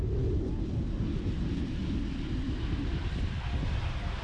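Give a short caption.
Wind buffeting the microphone on a moving chairlift: a steady low rumble.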